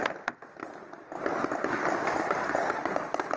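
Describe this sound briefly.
Paintball markers firing rapidly: a dense run of sharp pops and smacks as paintballs fly and strike around a wooden cable-spool bunker, with a few short lulls.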